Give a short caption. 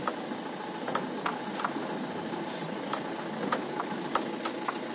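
Mahindra Bolero pickup's diesel engine running as the truck is driven over a rough, stony dirt track, with many small knocks and rattles from the bodywork over the bumps.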